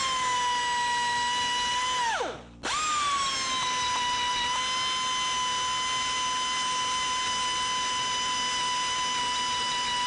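Die grinder with a round burr running with a steady high whine while porting the inside of an LS1 oil pump housing, smoothing sharp edges in the oil passages. About 2.5 s in it spins down and stops, then starts again half a second later and runs on steadily; each start briefly peaks a little higher in pitch before it settles.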